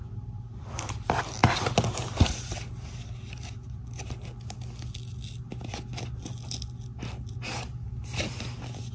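Card and paper packaging from a MacBook Pro box being handled: a run of short rustles, scrapes and light taps as the card insert tray and paper inserts are moved about.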